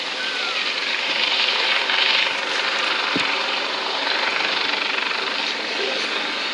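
US Coast Guard MH-65 Dolphin helicopter hovering low over the sea, its turbine and rotors making a steady rushing noise without a distinct blade beat.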